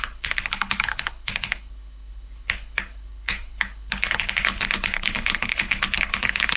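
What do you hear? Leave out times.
Typing on an Ajazz AK820 Pro mechanical keyboard with stock Ajazz Gift linear switches and OEM-profile PBT keycaps, fully foamed.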